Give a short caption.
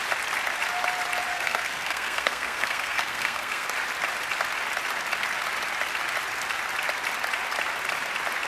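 Large audience applauding, dense and steady clapping.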